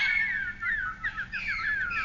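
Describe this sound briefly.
Birdsong: many chirping and whistled bird calls overlapping one another.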